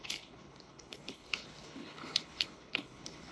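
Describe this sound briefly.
Young sparrows pecking and cracking seed.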